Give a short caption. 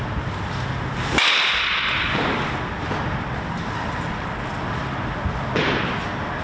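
Baseball bat hitting pitched balls in batting practice.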